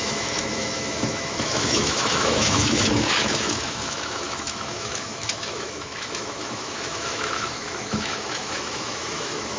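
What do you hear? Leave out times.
Hoover vacuum cleaner running continuously while picking up a test mess. Its motor is a steady whir.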